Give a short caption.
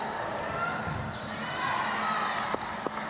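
Echoing indoor gym din of a volleyball game: balls thudding on hands and bouncing on hardwood, with players' voices calling out.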